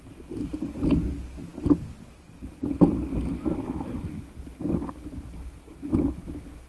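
Water slapping and splashing against the nose of a stand-up paddle board as it moves through chop, in irregular thuds about once a second.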